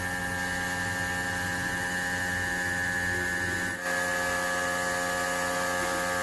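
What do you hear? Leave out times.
Manual metal lathe.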